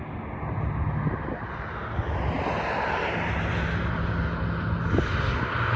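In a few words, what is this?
engine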